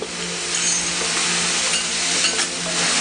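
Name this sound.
sizzling food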